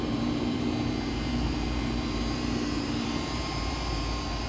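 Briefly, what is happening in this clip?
2004 Goodman 12 SEER 3.5-ton heat pump outdoor unit running steadily during its defrost cycle: a constant hum over an even running noise, with no sudden changes.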